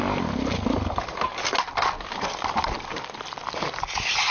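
A Suzuki DR-Z400SM's engine sound fades out within the first second, leaving irregular clicks, scrapes and rustles of hands and gear handling close to the helmet camera.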